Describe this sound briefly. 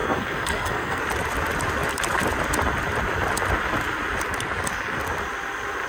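Riding noise from a Kaabo Mantis Pro electric scooter rolling along a street: a steady rush of wind and tyre noise with small clicks and rattles scattered through it.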